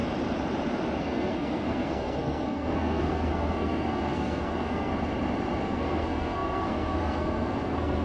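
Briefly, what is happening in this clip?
Twin turboprop engines of a Beech MC-12S Huron running steadily: a constant whine over a broad rush.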